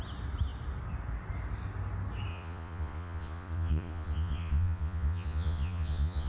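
Wind buffeting the microphone with a steady low rumble, while birds chirp in many short high notes. A single sharp click sounds near the end.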